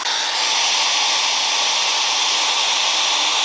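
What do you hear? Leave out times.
A few knocks and handling noises.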